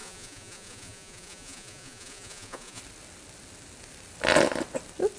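Pancake batter sizzling faintly on a hot griddle. About four seconds in there are a few short squelching squirts from the plastic squeeze bottle as the batter is pushed out.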